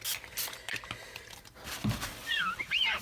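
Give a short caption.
A cloth wiping a glass craft mat clean.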